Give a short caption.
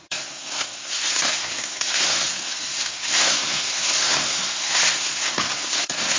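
Large banana leaves and brush rustling and crackling as they are pulled down and broken off, with several sharp snaps.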